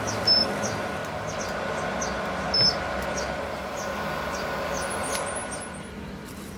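Beaten egg sizzling steadily in a nonstick frying pan on an induction hob, with two short high beeps about a half and two and a half seconds in. The sizzle fades near the end.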